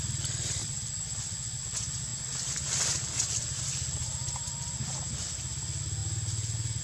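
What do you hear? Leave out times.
Outdoor forest ambience: a steady low rumble under a steady thin high whine.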